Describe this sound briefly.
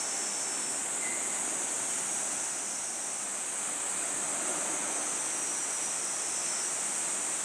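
Steady outdoor wash of water and wind noise beside the strait, with a constant high-pitched hiss on top.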